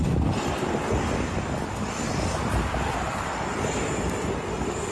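Steady rushing engine noise of jet airliners at a nearby airport, mixed with passing road traffic.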